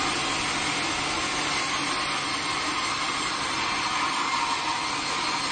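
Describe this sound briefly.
Band sawmill running steadily, its motor and blade sawing through a teak log.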